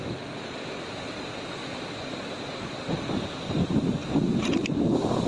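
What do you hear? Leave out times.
Floodwater pouring through the open gates of a river barrage.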